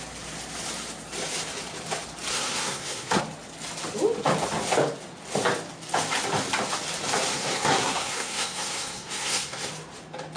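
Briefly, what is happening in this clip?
Plastic wrapping crinkling and packaging rustling as boxed kitchenware is unwrapped and handled, with frequent sharp clicks and knocks of pieces being moved and set down.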